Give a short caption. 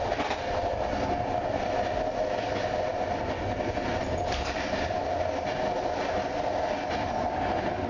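Passenger coach of a EuroCity train running at speed, heard from inside: a steady rumble of the wheels on the rails with scattered clicks from the track.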